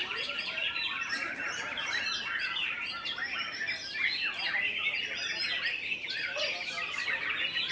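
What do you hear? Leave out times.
White-rumped shamas (murai batu) singing over one another in a dense, unbroken chorus of loud, fast-changing phrases and chirps.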